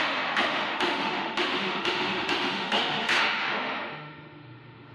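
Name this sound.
hammer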